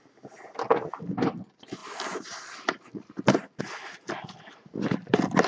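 Cardboard box being opened by hand: its flaps pulled apart and rubbing, with irregular rustles, scrapes and small knocks.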